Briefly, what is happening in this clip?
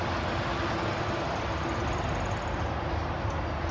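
Steady road-traffic noise from passing vehicles.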